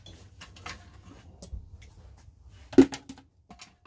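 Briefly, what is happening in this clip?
Metal clinks, knocks and scraping as an aluminum security light fixture is taken apart by hand with a screwdriver.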